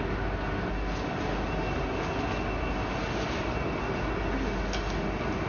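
Inside a metro train carriage: a steady rumble and hiss of the train, with a faint steady high tone and a few light clicks.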